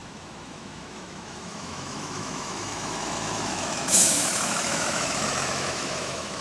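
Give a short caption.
Volvo double-decker bus pulling away from a stop, its diesel engine rising in pitch as it accelerates past.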